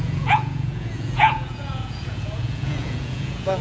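A dog barking twice, two short high yips about a second apart, over a steady low hum.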